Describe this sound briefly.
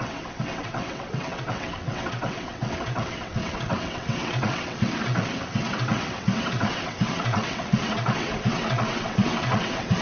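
Steam locomotive 498.104 'Albatros' standing, hissing steam with a fast, uneven pulsing.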